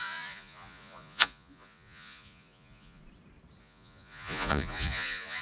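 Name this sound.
insect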